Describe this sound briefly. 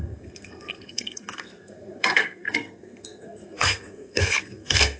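Metal spoon clinking and knocking against a stainless-steel plate in a string of sharp, separate clinks as rice flour is stirred and worked into dough.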